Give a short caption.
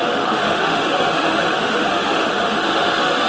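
Hand-held propane torch burning with a steady hiss, its flame held on a battery-cable lug to heat it until the solder melts and flows into the joint.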